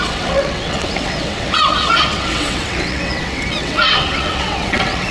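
Gulls calling: a few short calls, the loudest a little under two seconds in and again about four seconds in, over steady background noise.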